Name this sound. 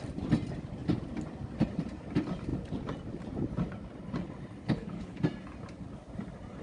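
train wheels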